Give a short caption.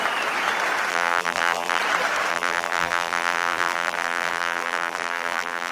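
Large concert-hall audience applauding steadily.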